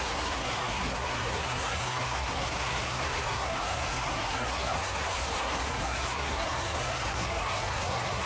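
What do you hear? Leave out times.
Creek water flowing steadily: an even rushing hiss, with a faint low hum underneath.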